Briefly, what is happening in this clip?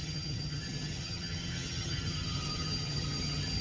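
BNSF diesel freight locomotives (GE ES44C4s and a C44-9W) passing close by over a grade crossing, their engines giving a steady low rumble. The loaded flatcars behind them follow with rolling wheel-on-rail noise.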